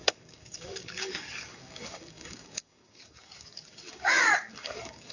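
Dry red sand-cement clumps crunching and crumbling in the hands, with a sharp crack about a third of a second in. A little over four seconds in, a short loud bird call, the loudest sound here, cuts across the crumbling.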